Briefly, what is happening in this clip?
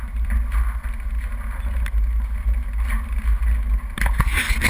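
Off-road 4x4 driving slowly down a rough dirt track: a steady low engine and drivetrain rumble.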